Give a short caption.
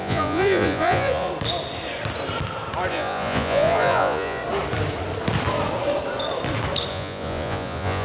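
A basketball being dribbled and bouncing on a hardwood gym floor, a scatter of sharp knocks, with short high squeaks of sneakers on the hardwood coming in clusters.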